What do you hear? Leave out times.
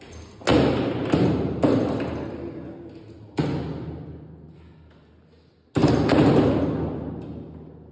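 Foosball table in play.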